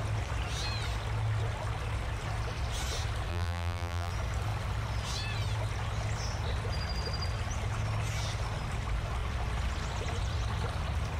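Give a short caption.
Steady rushing ambient noise with a strong low rumble, and faint short high chirps now and then.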